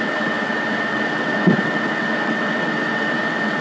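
Steady recording hiss with a constant high-pitched whine running under it, and a single short click a little under one and a half seconds in.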